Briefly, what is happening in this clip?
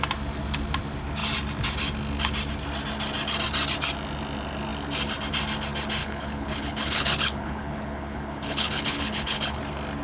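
Micro servo and its plastic gears in a 1/35 M1A2 Abrams model whirring in many short bursts with uneven pauses as they drive the gun up and down: the barrel stabilizer correcting the barrel's angle while the hull is tilted.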